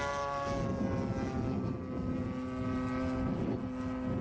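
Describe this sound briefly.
A quarter-scale RC aerobatic plane's DL-50 50cc gasoline engine and propeller in flight.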